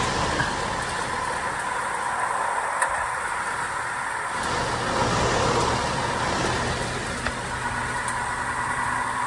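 Carrier outdoor air-conditioner condenser unit running steadily, its compressor and condenser fan going again on a newly fitted run capacitor that replaced a bulged, failed one.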